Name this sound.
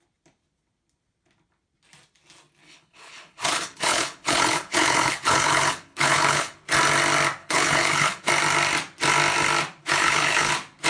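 drill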